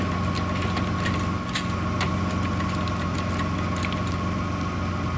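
An engine idling steadily, with a steady whine above it and a few faint, scattered clicks.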